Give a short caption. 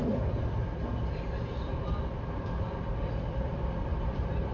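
Steady low running rumble inside a BART Legacy Fleet car in motion.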